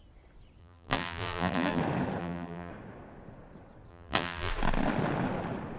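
Two single shots from an ATI Omni Hybrid AR-15 pistol firing 5.56 ammunition, about three seconds apart. Each shot is followed by a long echo that dies away over two to three seconds.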